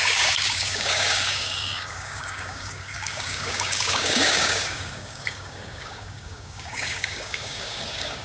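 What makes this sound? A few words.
lake waves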